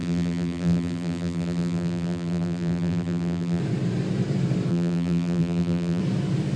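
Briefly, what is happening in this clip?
Motorcycle engines idling in a dense queue of bikes, heard from inside a car.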